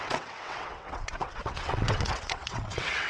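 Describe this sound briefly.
Handgun fired in a rapid string of sharp shots at an uneven pace, as a competitor shoots a timed pistol stage.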